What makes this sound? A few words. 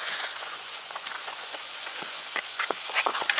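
airsoft gun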